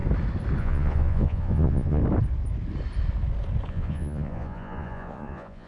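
Wind rushing over the microphone of an electric dirt bike rider's helmet camera, with tyres crackling over a gravel track. The rush eases off toward the end as the bike slows.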